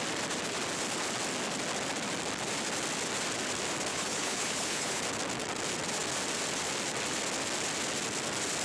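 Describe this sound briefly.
Steady rushing noise of a vehicle driving on a dirt road, with wind blowing over the microphone.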